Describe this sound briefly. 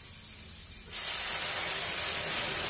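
Hot water from an electric kettle poured into a hot wok of frying soya chunks and potatoes. A faint sizzle.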